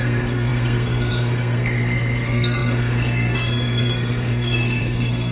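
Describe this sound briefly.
Several hanging metal tube wind chimes ringing irregularly, overlapping tones that sound and fade.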